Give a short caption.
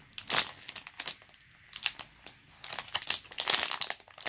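Clear plastic packaging bag crinkling in short irregular bursts as hands squeeze the squishy toy sealed inside it.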